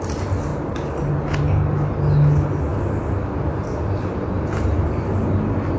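A person eating fried flat rice noodles: chewing and mouth noises, with a few light clicks of a fork and spoon against the plate, over a steady low hum.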